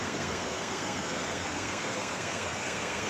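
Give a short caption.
Shallow rocky river running over boulders in small rapids: a steady rush of flowing water.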